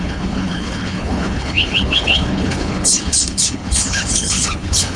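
Small birds chirping: a quick run of four short rising chirps about two seconds in, then a busier cluster of sharp high chirps a second later, over a low steady hum.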